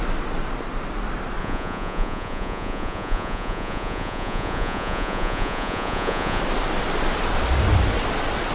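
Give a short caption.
Steady rushing of a shallow creek's flowing water and small cascades, an even hiss with no pitch to it.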